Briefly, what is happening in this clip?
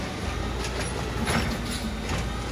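Autocar ACX garbage truck with an Amrep automated side-loader, its engine revving up and down while the hydraulic arm lifts and dumps a trash cart.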